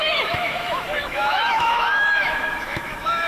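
Players' voices shouting and calling across an outdoor football pitch, with pitch-side ambience and a couple of faint thuds of the ball being kicked.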